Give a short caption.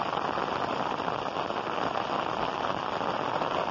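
Heavy rain pouring onto clay tile roofs, a steady, even hiss that doesn't let up.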